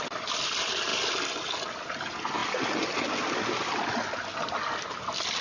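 Water poured in a stream into a large aluminium pot of raw turkey pieces, in two spells: about half a second in and again near the end. Between the pours, hands squelch and turn the meat in the liquid.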